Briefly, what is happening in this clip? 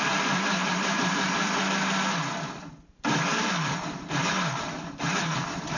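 Electric countertop jug blender blending a shake of milk, banana, raw eggs, peanut butter, granola and strawberries.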